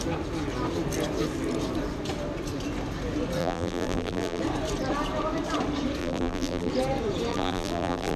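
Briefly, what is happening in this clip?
Indistinct voices in the background with the small scrapes and clicks of a knife and fork cutting meat on a wooden serving board.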